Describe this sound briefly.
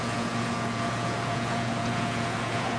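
Steady rush of water running through rows of aquarium holding tanks, over a constant hum of pumps and aeration equipment.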